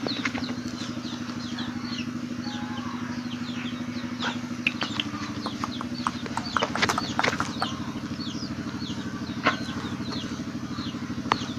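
Many small birds chirping, each chirp short, high and falling in pitch, over a steady low hum with a fast pulse. A few sharp clicks stand out around the middle.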